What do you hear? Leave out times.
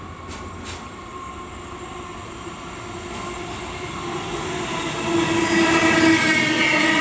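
Trains passing through a station.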